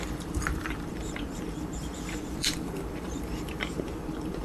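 Close-miked chewing of nuts: soft crunching and small clicks, with one sharp crack about two seconds in.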